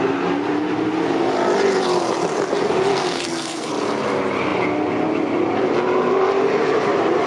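Several late model stock cars' V8 engines running around an asphalt oval, their overlapping engine notes rising and falling as the cars pass.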